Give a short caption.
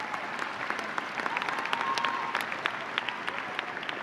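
Audience applauding, faint and distant.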